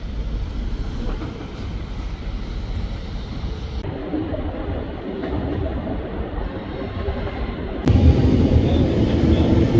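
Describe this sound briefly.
Busy bus-station ambience: steady traffic noise and people's voices.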